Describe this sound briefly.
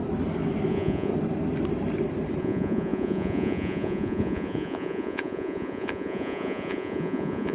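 Hot steel knife blade quenching in a tube of preheated oil: the oil bubbling and crackling, with sharp pops scattered through, over a steady low rumble.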